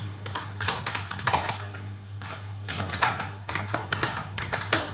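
Typing on a computer keyboard: an irregular run of keystroke clicks entering a folder name, over a steady low hum.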